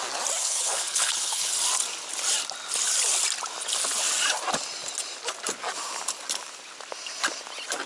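Water sloshing and splashing in a plastic cooler used as a livewell as a bass is lowered in by hand in a mesh net, followed in the second half by a string of sharp knocks as the plastic lid is handled and shut. Rain patters on the water throughout.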